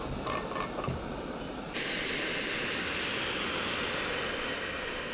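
Jetboil canister stove burner running at full flame, a steady rushing hiss as it heats water to the boil. A few light clicks in the first two seconds; about two seconds in the hiss jumps louder and brighter and holds steady.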